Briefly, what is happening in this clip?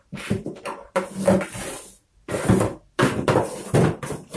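Small cardboard box being batted, nosed and pushed about on a laminate floor by a cat.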